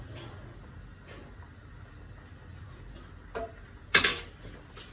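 Wooden spatula stirring fusilli in a cream sauce in a frying pan, with light scrapes and ticks against the pan. A sharper knock on the pan comes about four seconds in.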